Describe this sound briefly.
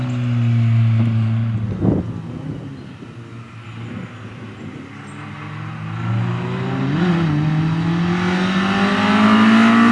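Peugeot 106 rally car's four-cylinder engine revving hard through a cone slalom, its pitch climbing and dropping again and again through gear changes and braking.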